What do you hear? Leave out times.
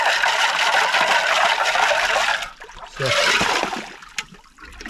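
Water rushing and sloshing as a camp pot is rinsed out.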